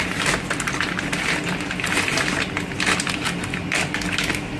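Plastic sachet of coconut milk powder crinkling as it is shaken and squeezed empty, in small irregular crackles with a few louder rustles.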